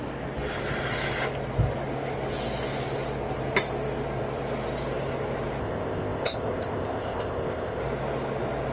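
A spoon scraping and tapping in a bowl of food, with a dull knock about one and a half seconds in and sharp clinks about three and a half and six and a half seconds in, over a steady low hum.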